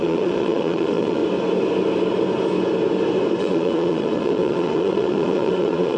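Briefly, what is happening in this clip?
Blacksmith's forge running with a steady rushing noise, with a couple of faint clicks of metal.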